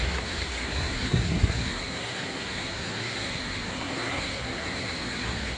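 Steady rain hissing, with wind gusting against the microphone as a low rumble about one and a half seconds in.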